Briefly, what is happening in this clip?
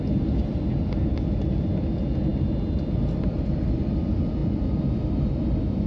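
Steady low rumble of an airliner's jet engines and rushing air heard inside the passenger cabin on approach to landing, with a faint steady whine above it.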